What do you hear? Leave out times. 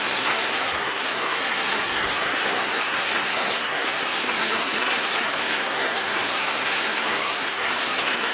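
Rain-swollen muddy floodwater rushing and churning down a stream channel: a steady rush of turbulent water.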